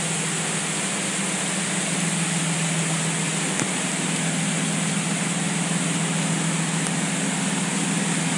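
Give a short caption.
Water turbine of a small community hydroelectric plant running.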